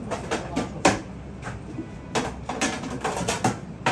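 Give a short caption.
Clatter of kitchen containers and utensils being handled at a sushi counter.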